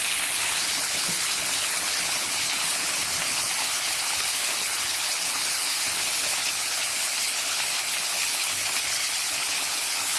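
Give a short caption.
Chopped onion and prawns sizzling in hot oil in a frying pan.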